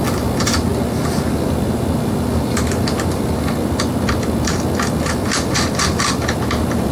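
Light, sharp clicks of a cable lug and terminal bolt being fitted and hand-tightened on a wheelchair battery's lead terminal: a few at first, then a quick, irregular run of clicks from about two and a half seconds in.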